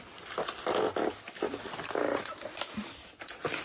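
Cardboard boxes scraping and creaking as packed boxes are pushed against each other and into a large cardboard carton, with two longer rough creaks about a second and two seconds in and scattered taps and rustles.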